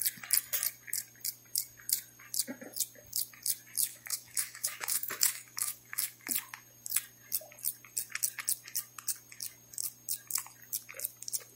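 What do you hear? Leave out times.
A macaque chewing close to the microphone.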